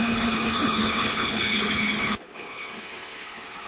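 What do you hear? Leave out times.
Bosch IXO 3.6 V cordless screwdriver driving a 2-inch screw into pine.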